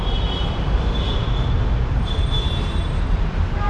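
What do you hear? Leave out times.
Tram rolling on street rails with a steady low rumble and high-pitched wheel squeal, several squealing tones that come and go and shift in pitch.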